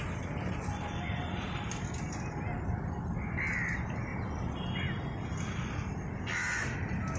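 Crow cawing a few times over low background noise, the loudest caw about two-thirds of the way through.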